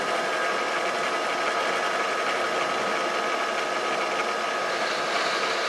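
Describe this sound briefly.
Milling machine spindle running steadily as a small gear cutter mills teeth into a brass gear blank, a steady hum with several held tones.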